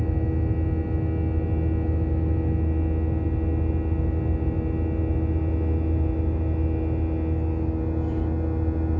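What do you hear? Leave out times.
Jet airliner cabin noise at a window seat beside a turbofan engine on approach: a steady, loud low rumble with several constant hum tones from the engine running underneath.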